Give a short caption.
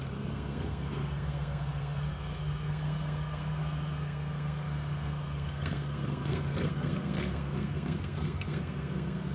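Can-Am Maverick Sport side-by-side engine running while driving a muddy trail.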